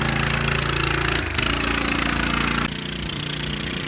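Mini bike's small engine running steadily while it pulls a trailer loaded with a riding mower. There is a brief break about one and a half seconds in, and the sound drops a little in level about three seconds in.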